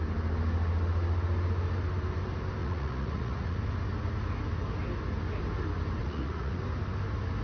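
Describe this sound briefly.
Volvo Super Olympian double-decker bus under way, heard from inside the lower deck: its Volvo D10A-285 six-cylinder diesel and ZF 5HP590 automatic gearbox give a steady low drone with road noise.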